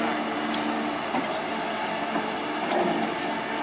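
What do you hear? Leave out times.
Caterpillar hydraulic excavator working as it digs up cassava: a steady diesel drone with a whine that comes and goes, and several sharp knocks and cracks.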